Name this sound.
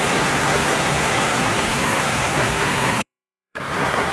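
rain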